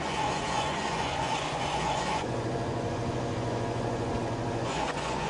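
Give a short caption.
A 6-inch bench grinder running with a buffing wheel.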